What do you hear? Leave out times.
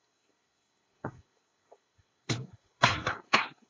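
Chalk knocking against a blackboard as digits are written: quick clusters of sharp taps with short pauses between them.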